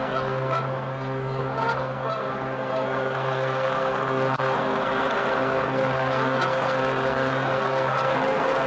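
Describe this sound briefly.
Canada geese honking repeatedly in short, irregular bouts.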